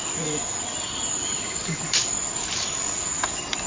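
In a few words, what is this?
fish splash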